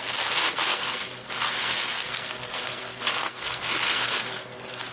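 Tissue paper being unwrapped by hand, crinkling and rustling in irregular bursts.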